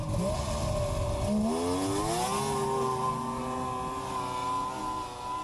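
Polaris XLT 600 triple snowmobile's three-cylinder two-stroke engine at full throttle on a launch. The revs climb sharply about one and a half seconds in, then hold high and steady with no bog, while the track spins on loose snow.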